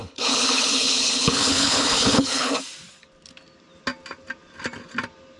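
Handheld plasma cutter trimming a small piece of steel from the edge of a hole in square steel tubing: a loud hiss with a steady buzz under it, a short burst, then a longer cut of about two and a half seconds that stops about two and a half seconds in. A few light clicks follow.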